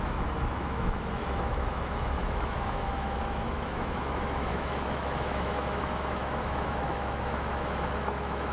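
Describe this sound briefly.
Bulldozer's diesel engine running steadily as the machine works.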